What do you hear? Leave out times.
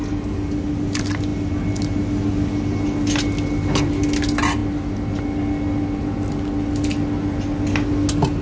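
A ladle scooping thick Bolognese sauce from a large stainless steel cooking kettle: wet squelching and a few sharp clinks of metal on metal. Under it runs a steady machine hum.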